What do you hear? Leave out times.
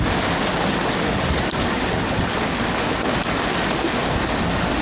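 Squall rain and wind: a steady hiss of rain with many small pattering ticks.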